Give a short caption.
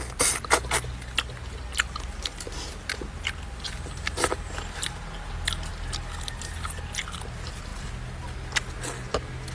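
Close-up eating sounds of a person chewing fish and rice eaten by hand: wet chewing with irregular sharp smacks and clicks, over a low steady hum.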